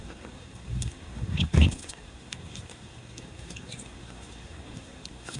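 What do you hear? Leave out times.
Small birds feeding on scattered seed: scattered light clicks and rustles of pecking, and several brief wing flutters as birds land and take off, with a few faint short high chirps.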